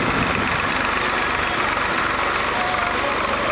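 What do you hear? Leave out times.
Farm tractor's diesel engine running steadily at a constant speed, with a fine, even chug of firing pulses.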